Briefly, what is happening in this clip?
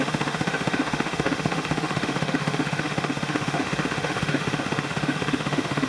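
Antique circular-saw sawmill running steadily: its drive engine, belts and spinning blade make an even, pulsing mechanical sound, with a higher whine that comes and goes several times.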